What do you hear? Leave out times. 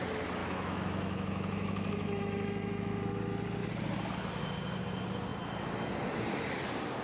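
Convoy of heavy trucks, Scania and Mercedes-Benz Actros tractor units among them, passing close one after another: steady diesel engine drone and tyre noise on the asphalt.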